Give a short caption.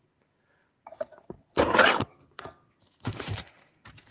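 Paper rustling and crinkling as a paperback book's pages are handled and pressed flat, in irregular bursts.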